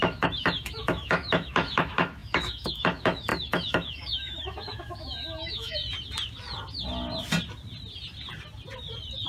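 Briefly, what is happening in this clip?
Cleaver chopping garlic on a wooden chopping block.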